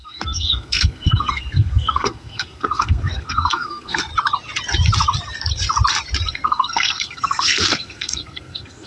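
Bamboo poles being driven into wet mud and water hyacinth: faint crunching and squelching with soft low thumps and clicks. A run of short repeated chirps sounds over it from about a second in to near the end.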